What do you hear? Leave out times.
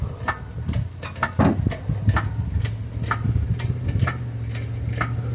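Engine hoist being jacked up to lift a Ford 302 V8 on its chain.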